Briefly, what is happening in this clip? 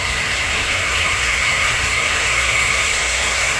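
Hot-air plastic welding gun running steadily: its blower gives a constant hiss with a high whine while it heats the kayak's plastic hull to weld over a scratch.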